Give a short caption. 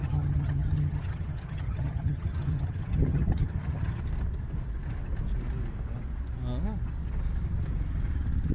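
Steady low rumble of a vehicle's engine and tyres on a rough road, heard from inside the cabin, with faint voices now and then.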